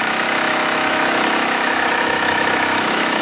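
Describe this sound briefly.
Reciprocating saw (Sawzall) cutting through a 2x4 bottom plate.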